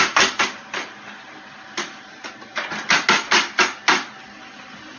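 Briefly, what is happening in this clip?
A cat's paws tapping and batting at a printer's plastic output tray and paper: quick clusters of sharp clicks and taps, several bursts of a few strikes each, separated by short pauses.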